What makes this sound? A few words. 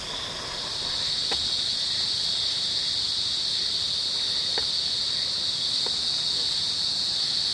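insects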